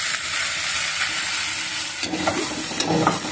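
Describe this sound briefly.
Okra and potato strips sizzling in hot oil in a kadhai, stirred with a spatula that scrapes and taps against the pan.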